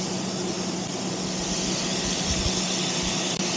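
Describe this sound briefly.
Food frying in sesame oil in a pan on an induction hob.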